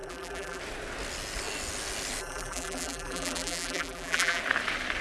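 Mountain bike riding fast, heard from a camera on the bike: wind rushing over the microphone and knobby tyres rolling on tarmac, turning into a louder gritty crunch of tyres on gravel about four seconds in.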